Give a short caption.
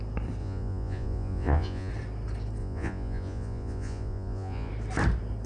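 Chef's knife cutting red bell pepper on a wooden cutting board: a few light cuts and one sharper knock.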